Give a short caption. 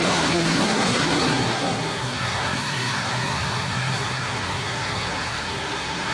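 ATR 72 twin-turboprop airliner taxiing with both engines running: a steady propeller drone with a high turbine whine.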